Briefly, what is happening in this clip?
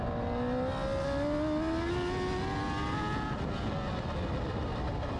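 TQ midget race car's engine at racing speed, heard onboard.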